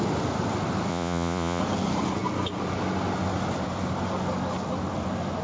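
Road traffic: engines of cars, motorcycles, a bus and trucks running steadily as they pass, with an even low engine hum.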